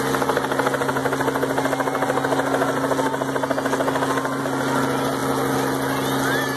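Light two-bladed helicopter hovering close overhead, its main rotor beating in a steady, rapid pulse over the even drone of the engine.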